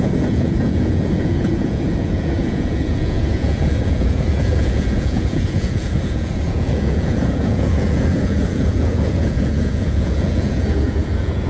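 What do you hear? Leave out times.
Freight cars of a long mixed freight train rolling past at track side: a steady rumble of steel wheels on the rails.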